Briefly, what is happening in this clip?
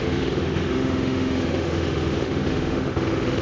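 Go-kart engine coming on suddenly and running steadily at idle, its speed dipping and rising slightly a few times.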